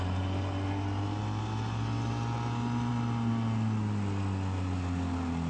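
1958 Evinrude Fisherman 5.5 hp two-cylinder two-stroke outboard running in forward gear, pushing the boat along. Its speed climbs gently from about half a second in and eases back down near the end.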